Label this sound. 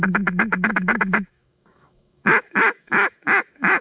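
duck call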